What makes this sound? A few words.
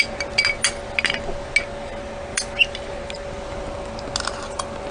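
cutlery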